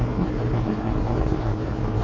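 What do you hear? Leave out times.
Steady road noise of a car driving at highway speed, heard from inside the cabin: tyre and engine rumble with a low, even drone.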